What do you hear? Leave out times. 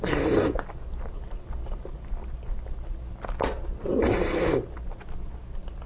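Close-miked eating of spicy bibim-naengmyeon: cold noodles being slurped and chewed, with wet mouth clicks.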